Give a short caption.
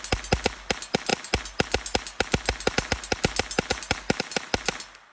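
Tippmann Ordnance .22 LR Gatling gun fired by turning its hand crank.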